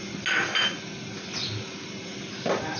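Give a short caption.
Dishes clinking as a ceramic plate and an aluminium cooking pot are handled.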